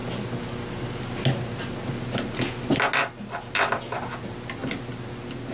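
Plastic pieces of a Rex Cube puzzle clicking and clacking as a piece is pushed back into place. There are a few sharp clicks, the loudest pair about three seconds in.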